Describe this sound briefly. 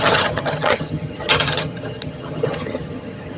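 Handling noise from a scissor-arm mic stand and its small plastic and metal mounting parts: scattered clicks, knocks and rustles as the pieces are turned over and fitted.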